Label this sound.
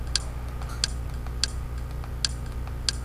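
menu clicks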